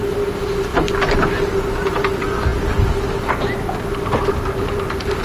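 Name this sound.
hum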